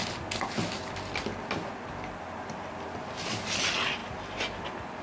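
Large sheet of pattern paper rustling and sliding on a table, with scattered light clicks and taps. A louder rustle comes about three and a half seconds in.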